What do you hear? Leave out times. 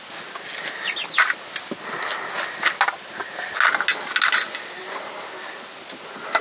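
Chickens clucking now and then, with scattered short sharp clicks and knocks.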